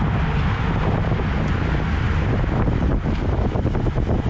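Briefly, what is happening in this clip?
Wind rushing over an action camera's microphone on a bicycle riding at about 25 mph, with a deep, steady rumble of road and tyre noise underneath.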